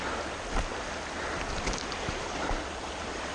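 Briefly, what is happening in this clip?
Steady rush of a river with wind buffeting the microphone, and footsteps crunching on a gravel bank at a walking pace.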